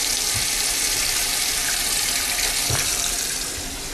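Kitchen faucet running hot water into a pot at the sink to make the pasta water. The flow is shut off near the end, with a light knock.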